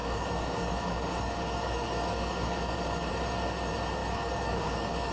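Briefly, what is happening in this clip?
Cessna 208B Grand Caravan's Pratt & Whitney PT6A turboprop running steadily at ground idle after start, heard inside the cockpit: an even rush with constant high whining tones over it.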